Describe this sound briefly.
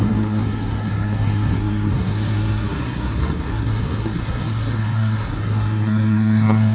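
Lawn mower engine running steadily.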